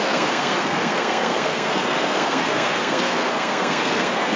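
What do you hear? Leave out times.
Fast, shallow river rushing over a stony riffle, a steady hiss of moving water close to the microphone.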